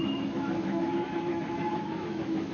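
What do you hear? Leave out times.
Steam train running past on the rails: a steady rumble with regular beats and a few sustained tones over it.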